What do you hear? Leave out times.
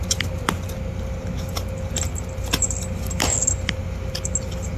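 A dachshund puppy gnawing and tugging at a fabric-strapped flip-flop: small, irregular clicks and scratches from its teeth on the strap and sole, over a faint steady hum.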